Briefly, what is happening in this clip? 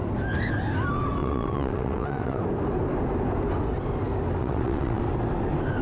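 Steady low rumble of a running vehicle engine.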